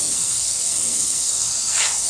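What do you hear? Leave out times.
Airbrush spraying chrome paint, a steady high hiss of air.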